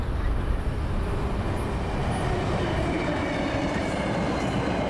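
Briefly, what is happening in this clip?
Amtrak San Joaquin passenger train of Comet coaches rolling past at close range.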